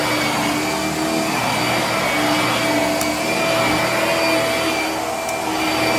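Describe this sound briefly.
Hart stick vacuum running continuously on carpet: a steady motor whine with a high tone over the rush of air.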